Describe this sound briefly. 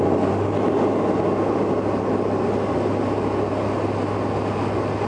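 Bombardier Dash 8 Q400's Pratt & Whitney PW150A turboprops at takeoff power, heard inside the cabin: a steady, low propeller drone with a higher whine, over rumble from the takeoff roll.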